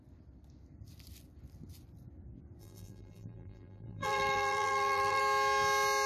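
Horn of an Lxd2 narrow-gauge diesel locomotive sounding one steady, loud blast of about two seconds, several tones at once, starting a little past halfway and cutting off sharply, over a low rumble.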